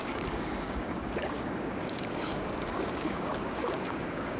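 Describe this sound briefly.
Shallow river running over stones, a steady rush of water. A dozen or so sharp clicks are scattered through it.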